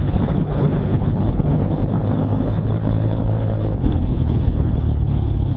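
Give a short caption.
Honda Monkey 125's single-cylinder four-stroke engine running while the bike is ridden. The engine note holds steady for long stretches and shifts in pitch a few times.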